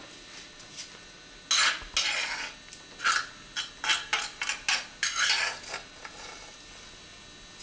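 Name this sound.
spoon and bowl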